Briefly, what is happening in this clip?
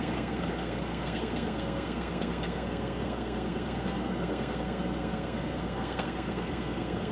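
Eli Ferris wheel's drive motor running steadily as it slowly turns the wheel, with a few sharp metallic clicks and clanks.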